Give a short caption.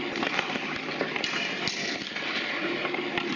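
Ice hockey skates scraping on rink ice, with sharp clacks of sticks striking pucks now and then.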